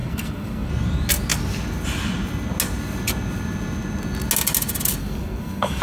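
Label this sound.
screws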